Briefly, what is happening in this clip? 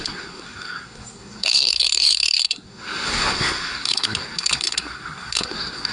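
Fly reel's click-and-pawl drag ratcheting in bursts as a hooked trout is played: a run of fast clicks.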